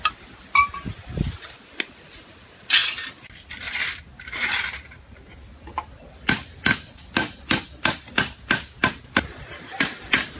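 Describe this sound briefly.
Tin-can sheet metal being worked by hand: irregular clicks, scrapes and knocks as the tin is handled and cut.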